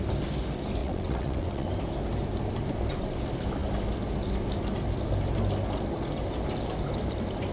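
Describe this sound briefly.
Washing machine droning with a low steady hum, layered with the hiss of a running shower and rain pattering outside, in an even, unchanging mix.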